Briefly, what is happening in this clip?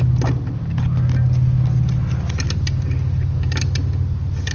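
Light metallic clicks and taps from an Edelbrock carburetor and its brass float being handled by hand while the float height is set. Underneath is a steady low hum.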